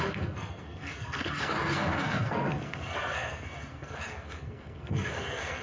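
Corrugated steel roofing sheet scraping and rattling as it is hauled up on a rope, with one sharp knock about five seconds in.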